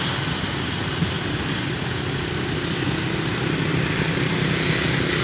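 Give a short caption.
A small quadcopter drone flying overhead, its propellers giving a steady buzz with a thin high whine and a hiss over it.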